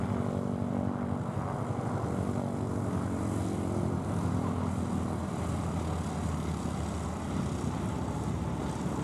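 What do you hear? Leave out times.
Two P-51 Mustangs' V-12 piston engines droning steadily as the pair fly overhead in close formation.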